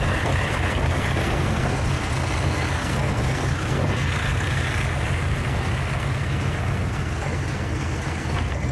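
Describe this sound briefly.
Classic Chevrolet Chevelle's engine idling with a steady, deep rumble.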